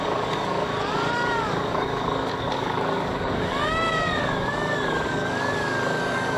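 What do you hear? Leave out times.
Motor of a radio-controlled model lifeboat running, heard from on board. Its whine rises and falls in pitch several times over a steady rushing noise.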